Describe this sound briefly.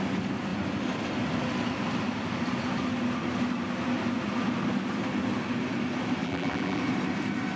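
Freight train of open wagons rolling past, a steady loud rumble and clatter of wheels on the rails.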